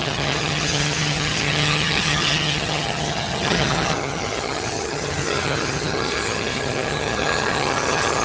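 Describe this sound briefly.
Twin-engine business jet's turbofans running at takeoff power as it rolls down the runway and climbs away.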